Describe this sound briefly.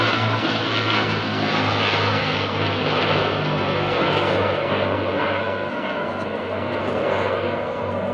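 Piston-engined warbirds flying over in formation, an Avro Lancaster bomber with four Rolls-Royce Merlin engines flanked by two single-engined fighters.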